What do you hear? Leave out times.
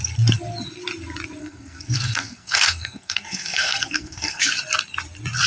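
Irregular crunching and rustling of footsteps and plants brushing through dry grass and leaves close to the microphone, with a few sharp clicks.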